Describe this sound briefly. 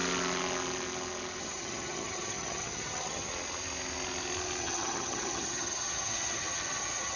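Align T-Rex 450 XL electric model helicopter in flight: a steady high-pitched whine from its motor and rotor, with lower tones that slowly rise and fall as it manoeuvres and the sound swells and fades.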